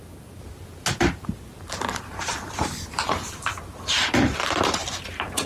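Pages of a large hardcover picture book being turned: soft paper rustling with a few light taps and clicks, starting about a second in.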